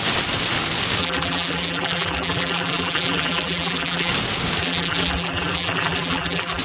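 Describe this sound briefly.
Heavy rain beating on a car's roof and windshield, heard from inside the cabin as a steady, dense hiss.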